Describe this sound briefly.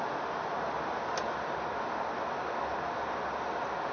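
Steady road and engine noise heard from inside a Hino Profia truck's cab while driving through a tunnel.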